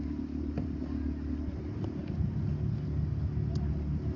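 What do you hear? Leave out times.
Motorboat engine running steadily at cruising speed, a constant low hum under a wash of wind and water noise.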